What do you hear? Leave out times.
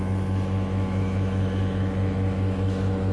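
Spindle moulder running at steady speed with an even hum while a straight length of timber is fed past its cutter block under the spring hold-downs.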